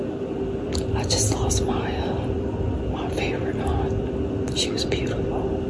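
Soft, close-up whispering with sharp little mouth clicks, over a faint steady hum.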